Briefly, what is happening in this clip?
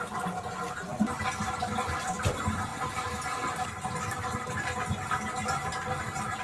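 Water running into a bathtub.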